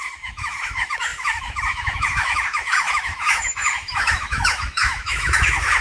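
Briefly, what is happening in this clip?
A colony of birds nesting in holes in the cliff, calling continuously with many short overlapping calls.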